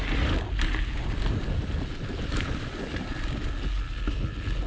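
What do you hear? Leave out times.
Wind buffeting a handlebar-mounted action camera's microphone as a mountain bike rolls along a leaf-covered dirt trail, with scattered clicks and rattles from the bike over bumps.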